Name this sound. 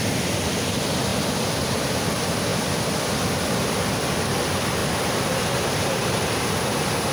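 waterfall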